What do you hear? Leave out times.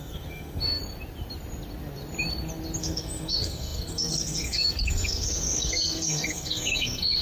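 Several songbirds singing in woodland, a busy mix of chirps and quick trills, with faint outdoor background noise.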